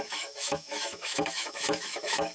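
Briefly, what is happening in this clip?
Bamboo being worked with a hand tool.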